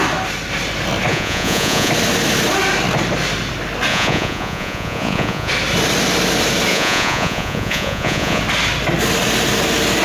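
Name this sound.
hiss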